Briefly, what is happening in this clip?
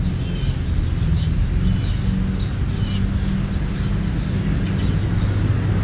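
A steady low motor hum.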